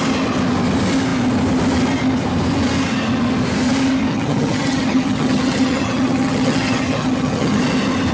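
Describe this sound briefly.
Union Pacific intermodal freight train passing close by: a loud, continuous rumble of wheels on rail with a steady low hum and regular clicking over the rail joints.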